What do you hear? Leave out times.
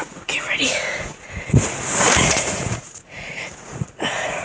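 A person whispering in short breathy phrases.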